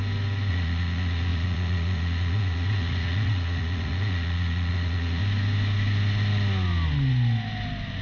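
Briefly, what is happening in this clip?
Electric motor and propeller of a Skywalker 1900mm FPV plane running at a steady pitch.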